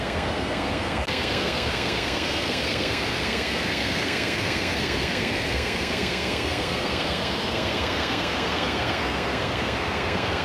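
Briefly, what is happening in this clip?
The River Wharfe in spate, running high and fast over rapids: a steady rush of water.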